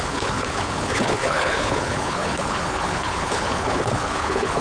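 Scattered light plastic clicks and knocks of hands working the rubber intake duct and plastic air filter housing of a Volvo S80 D5, with one louder knock a little over a second in.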